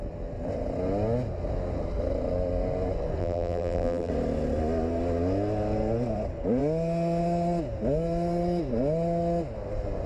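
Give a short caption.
KTM EXC two-stroke dirt bike engine under hard riding, its pitch climbing and dropping again and again as the throttle is opened and shut and the gears change.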